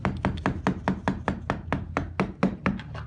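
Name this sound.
carving chisel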